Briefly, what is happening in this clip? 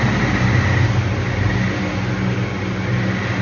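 Steady low mechanical hum of background machinery.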